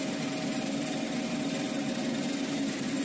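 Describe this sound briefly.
Metal lathe running while boring the bore of a bronze centrifugal pump part.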